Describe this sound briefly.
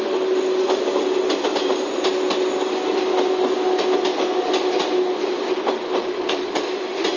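JR West 113-series four-car electric train running past, its wheels clicking irregularly over rail joints and points over a steady rumble. It grows louder as it comes near.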